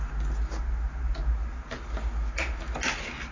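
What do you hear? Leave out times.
Hands handling a knife's paper and cardboard packaging.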